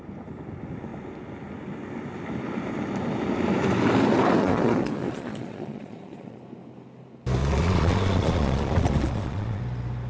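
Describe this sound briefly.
Land Rover Discovery Sport driving past on a loose dirt and gravel track.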